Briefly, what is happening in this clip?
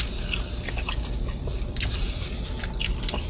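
People chewing food.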